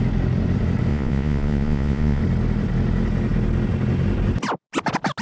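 Motorcycle engines running steadily at a standstill, a dense low rumble heard from the handlebar. About four and a half seconds in it cuts off suddenly, and a few short sharp clicks follow.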